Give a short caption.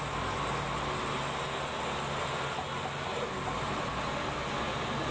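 Scania K93 bus under way, heard from inside the cabin: its rear-mounted Scania DS9 9-litre six-cylinder turbo diesel drones steadily with a faint whine, mixed with road and body noise.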